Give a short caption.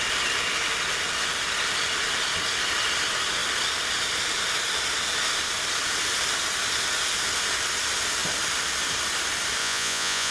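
Firework fountain (Whiteout volcano) and a red Bengal fire pot burning together on the ground, the fountain spraying sparks with a loud, steady hiss.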